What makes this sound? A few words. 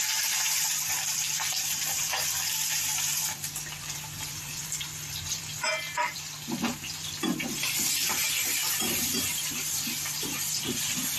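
frying onions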